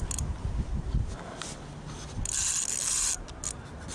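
A fabric jacket sleeve rubbing and brushing right against the camera's microphone: close handling noise of scraping and rustling, with a few sharp clicks and low knocks. The loudest part is a harsh scrape lasting about a second, starting near the middle.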